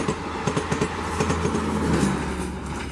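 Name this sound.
train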